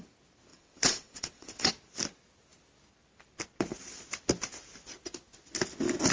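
Kitchen knife slicing and scraping through the packing tape on a cardboard shipping box: a few sharp scratches in the first couple of seconds, a short pause, then a longer run of rustling cuts, loudest near the end.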